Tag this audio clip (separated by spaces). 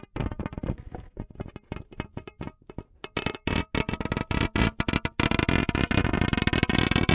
contact-mic guitar noise scrape